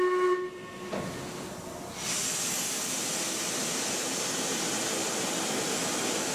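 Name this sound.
steam locomotive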